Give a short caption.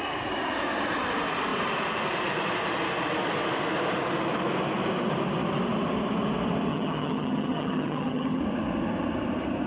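A formation of jet aircraft flying past.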